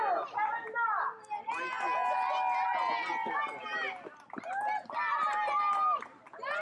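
Young children's high-pitched voices shouting and calling out together, some calls drawn out long, with no clear words.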